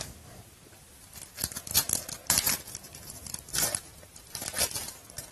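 A foil baseball-card pack wrapper being torn open and crinkled by hand, in a series of short rips and crinkles.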